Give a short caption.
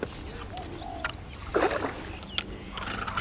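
A hooked carp splashing at the surface as it is played in to the landing net, with a few sharp clicks between the splashes.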